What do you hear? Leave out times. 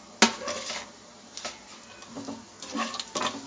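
A plastic slotted spatula stirring coconut pieces in ghee in a nonstick frying pan, clicking and scraping against the pan.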